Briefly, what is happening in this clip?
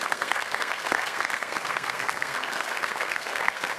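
A theatre audience applauding, a dense and steady clapping that goes on without letting up.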